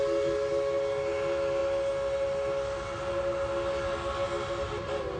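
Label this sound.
steam whistle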